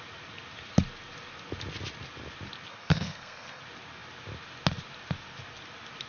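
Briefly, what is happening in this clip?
Cavalier King Charles Spaniel puppy chewing a jerky treat: scattered faint clicks and crunches of teeth working the treat.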